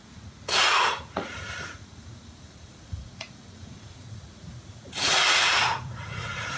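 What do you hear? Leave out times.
A weightlifter breathing hard through the mouth under a near-maximal dumbbell preacher-curl set.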